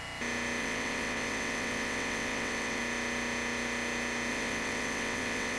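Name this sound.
hum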